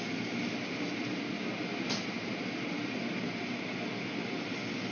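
Automatic tunnel car wash running, heard from inside a car: a steady wash of water spray, spinning cloth brushes and machinery hum. A single sharp click comes about one and a half seconds in.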